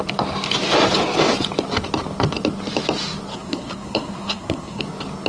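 Small plastic scraper working a vinyl stencil down onto a plastic disc to press out air bubbles at the edges: scattered light clicks with a few short scrapes, busier in the first half.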